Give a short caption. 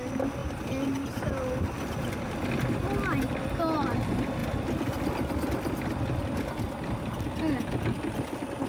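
Steady running noise of a golf cart on the move.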